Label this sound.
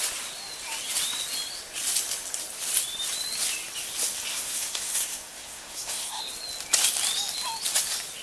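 footsteps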